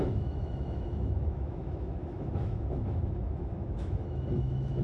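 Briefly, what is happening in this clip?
Keikyu electric train running, heard from inside the front car: a steady rumble of wheels on rail with sharp clicks and knocks as it passes over points.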